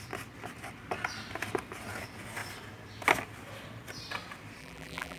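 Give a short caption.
Siamese kitten scrambling inside a cardboard shoebox: irregular scratching, scraping and sharp knocks on the cardboard.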